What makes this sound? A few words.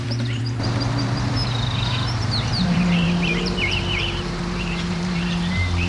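birdsong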